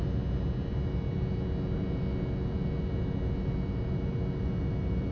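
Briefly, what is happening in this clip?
Embraer E190's GE CF34 turbofan engines in flight, heard inside the cabin beside the wing: a steady low rumble with several constant whining tones above it.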